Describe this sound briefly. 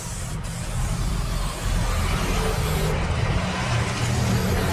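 Aerosol spray-paint can hissing in long bursts as paint is sprayed onto a wall.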